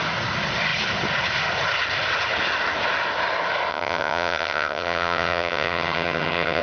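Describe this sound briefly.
Boeing 727-233's three Pratt & Whitney JT8D turbofan engines at takeoff power as it lifts off and climbs away: a loud, steady jet noise whose high end slowly fades as the aircraft recedes.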